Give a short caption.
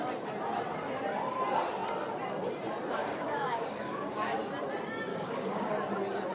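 Classroom chatter: many students talking at once in an indistinct babble.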